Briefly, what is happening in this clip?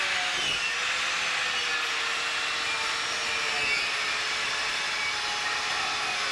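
Angle grinder with a heavy, strong-wire brush head running steadily against a rusty metal barbecue plate, scrubbing the rust off: a steady motor whine over the constant scrape of the wire on metal.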